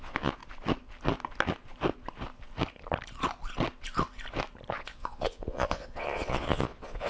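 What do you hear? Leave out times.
Close-miked crunching and chewing, dense crackly bites and wet mouth sounds, as purple ball-shaped ice pops are bitten and eaten.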